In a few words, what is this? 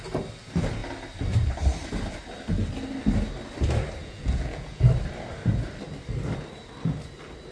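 footsteps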